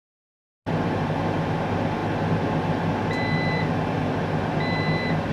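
After about a second of dead silence, a Cosori Dual Zone air fryer runs with a steady fan whir and a low hum. Two half-second beeps sound about a second and a half apart: the fryer's reminder to shake the food.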